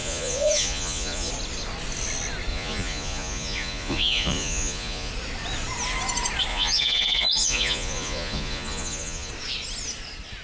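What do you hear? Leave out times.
Several wild birds calling and chirping.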